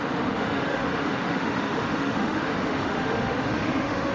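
Heavy diesel engine of a large Cat 6015B hydraulic mining excavator running steadily, a constant low hum under a broad mechanical noise.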